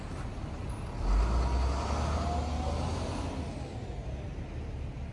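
Heavy road vehicle passing: a deep engine rumble swells about a second in, with a high whine that climbs and then falls, before the rumble slowly fades.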